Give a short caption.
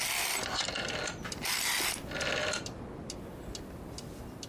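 Rotary dial of an old wooden wall-mounted telephone being dialled digit by digit.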